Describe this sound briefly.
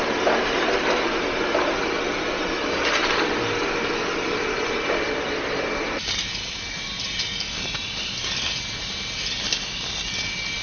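Roborock S6 MaxV robot vacuum running across a tile floor: a steady whir of its suction fan and brushes with a faint whine, sucking up Cheerios and salt.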